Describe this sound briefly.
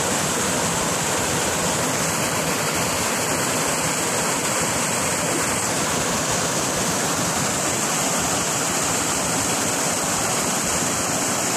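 Creek water rushing and splashing over boulders and small cascades: a steady, unbroken rush.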